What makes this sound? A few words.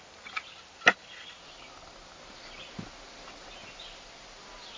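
knocks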